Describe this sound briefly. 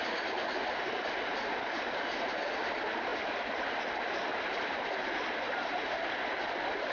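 Steady rushing noise at an even level.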